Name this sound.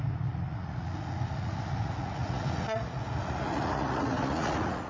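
truck horn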